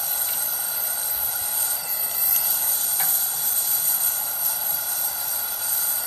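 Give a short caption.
Gas torch flame hissing steadily while it heats a cracked stainless-steel exhaust bellows for brazing with filler rod.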